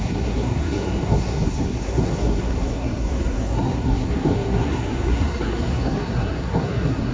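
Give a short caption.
Electric multiple-unit trains moving through a station platform: a Thameslink train on the far track.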